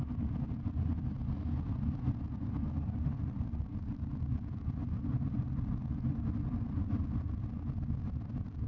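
Steady low rumble inside a long-distance express coach travelling at highway speed: engine and road noise heard through the cabin.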